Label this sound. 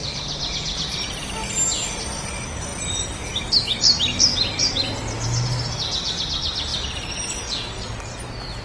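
songbird flock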